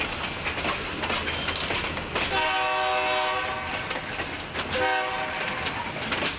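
Freight cars rolling past with their wheels clacking over the rail joints. Under this, the lead locomotives' horn sounds from down the line: a long blast about two and a half seconds in, a short one right after, and another blast starting near the end.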